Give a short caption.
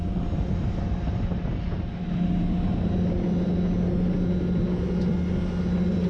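Nitehawk street sweeper truck on an Isuzu cabover chassis running while it sweeps. A steady, loud engine and machinery drone with a strong low hum over a rumble.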